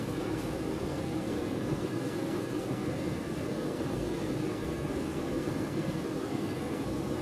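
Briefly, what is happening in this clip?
Steady whirring hum of a motor-driven fan, even throughout.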